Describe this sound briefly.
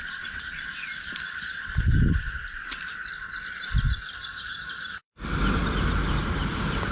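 Small birds chirping in a fast series of repeated short notes over a steady high-pitched drone, outdoor ambience.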